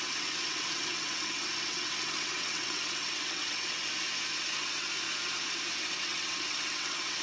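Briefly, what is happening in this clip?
Band saw resaw running steadily while ripping a board of yellow resin wood, an even, loud sawing noise.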